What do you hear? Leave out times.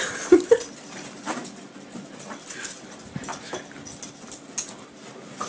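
A small dog whimpering.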